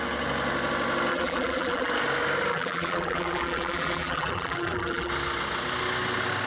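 An old van drives up and passes close by, its engine and tyre noise swelling to a peak about two and a half seconds in and then slowly fading. A short sharp click comes right at the start.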